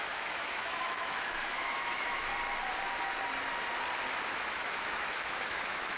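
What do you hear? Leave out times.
Audience applauding.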